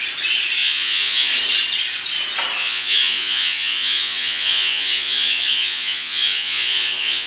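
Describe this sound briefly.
A roomful of budgerigars chattering and chirping together in a steady, dense twitter.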